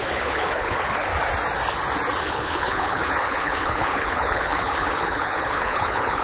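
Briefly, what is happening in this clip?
Rushing creek water.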